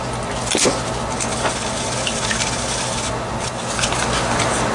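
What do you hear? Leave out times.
Small clicks, taps and short scrapes of gloved hands handling plastic paint bottles and a small plastic mixing cup, and stirring paint in the cup with a wooden stick.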